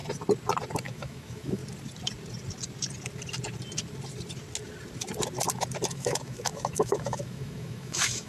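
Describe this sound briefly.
Slime ingredients going into a cut-glass bowl.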